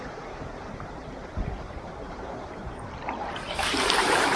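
Shallow seawater lapping and washing over a rocky reef flat, with a louder surge about four seconds in as a small wave breaks over the rocks.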